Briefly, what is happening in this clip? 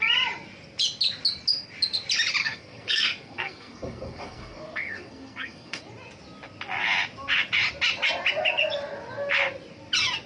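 Long-tailed shrike (pentet) singing: bouts of rapid, harsh chattering notes mixed with short whistled figures, coming in several bursts with brief pauses between them.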